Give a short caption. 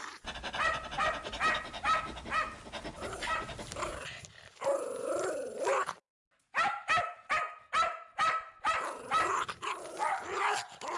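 Dogs barking loudly and aggressively, in a string of spliced clips broken by short silent cuts.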